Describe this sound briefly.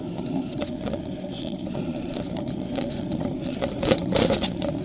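Steady riding noise of a road bike climbing slowly, picked up by a camera mounted on the bike.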